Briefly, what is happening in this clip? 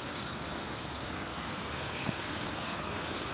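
River water rushing steadily over rocks and a low weir, with a constant high-pitched insect drone.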